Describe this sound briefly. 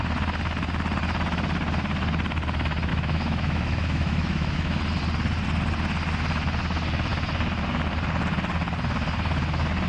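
Sikorsky HH-60G Pave Hawk helicopter running on the ground, its twin engines and turning main and tail rotors holding a steady sound.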